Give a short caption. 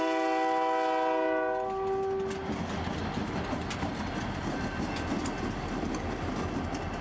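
A freight train passing.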